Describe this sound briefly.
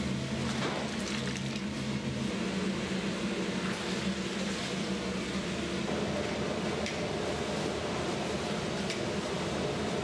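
Machinery running steadily with a low hum.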